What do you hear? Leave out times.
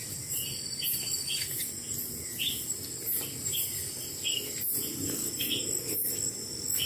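Night insect chorus in tropical forest.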